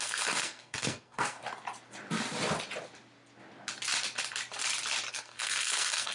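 A foil trading-card pack wrapper is pulled from its cardboard box, then crinkled and torn open by hand: sharp, irregular crackling. The crackling thins out briefly past the middle, then comes back denser near the end.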